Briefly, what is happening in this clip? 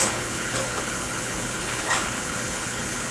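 Oxy-acetylene cutting torch on a Victor track cutter hissing steadily, with scattered sharp clanks of steel as the plate and a heavy steel weight are set on the cutting table.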